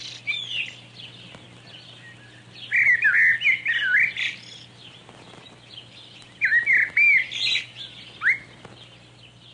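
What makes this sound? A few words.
songbird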